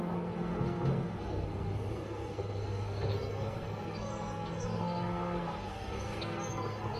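CAT D7G crawler bulldozer's six-cylinder diesel engine running steadily under load as the machine pushes a large boulder along a dirt track.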